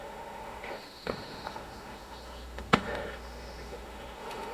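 Aggressive inline skate wheels rolling on asphalt as a skater approaches a wooden box, with two sharp clacks of the skates, the louder one about three seconds in.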